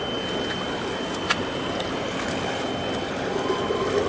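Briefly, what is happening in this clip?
Steady wash of water as a large container ship passes close by, with a faint steady high tone throughout.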